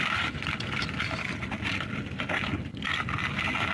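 Live mud crabs in an aluminium pot, their shells and legs making irregular clicks and scrapes against the metal as they are handled.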